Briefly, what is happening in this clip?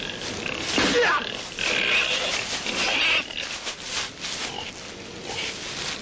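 An inobuta (wild boar–domestic pig hybrid) squealing and grunting.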